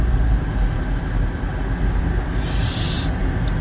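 Steady low rumble of a car's cabin while driving, road and engine noise, with a brief hiss about two and a half seconds in that lasts under a second.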